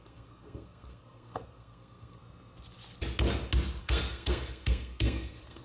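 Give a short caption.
Kitchen handling sounds: scattered knocks.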